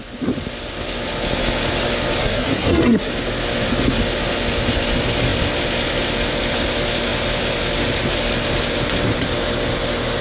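Outdoor HVAC unit running with a steady mechanical hum, with a short knock about two and a half seconds in.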